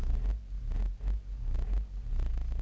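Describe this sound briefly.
Cab noise of a 2005 Fiat Ducato turbo-diesel camper on the move.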